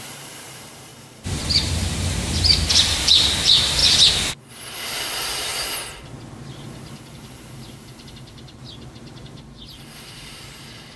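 Soft, slow breathing of a sleeping woman, close-miked, with birds chirping. A louder stretch of noise with several sharp chirps comes between about one and four seconds in.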